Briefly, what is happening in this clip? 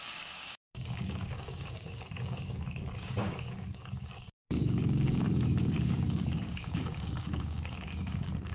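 Garlic and onion sizzling in hot oil in an aluminium pan, stirred and scraped with a wooden spoon, over several short cuts.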